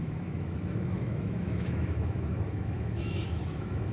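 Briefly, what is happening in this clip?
Metal clicks and short scrapes of a hand tool on the dish's steel feed-support rods and mounting ring as the bolts are tightened.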